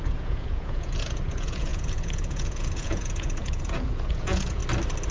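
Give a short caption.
Boat engine running steadily as a low rumble.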